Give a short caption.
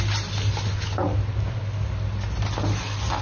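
Hands handling a hot-air gun kit, its paper manual, cord, plastic stand and bagged metal nozzles.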